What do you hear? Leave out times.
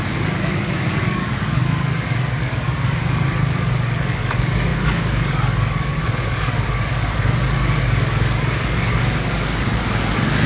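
Car engine running steadily at low speed while the car drives through floodwater, heard from inside the cabin.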